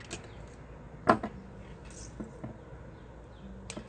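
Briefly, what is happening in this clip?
Handling of 18-gauge aluminium wire as it is pulled off its coil.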